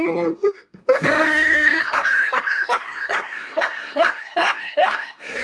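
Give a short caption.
People laughing hard.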